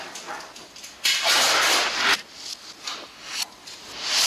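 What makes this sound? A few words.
adhesive tape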